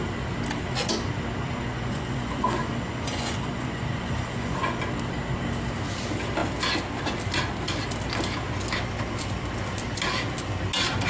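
Diced onion being scraped off a cutting board into a skillet of hot bacon fat: scattered clicks and taps of a knife against the board and pan, the loudest near the end, over a faint steady sizzle.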